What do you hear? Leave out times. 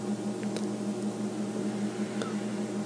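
Steady low hum with faint hiss from a voice-over microphone's background noise, with a few faint clicks.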